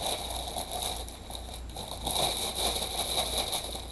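Small plastic bags of diamond-painting drills crinkling and rustling as they are handled, an irregular crackle.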